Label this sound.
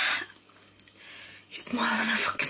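woman breathing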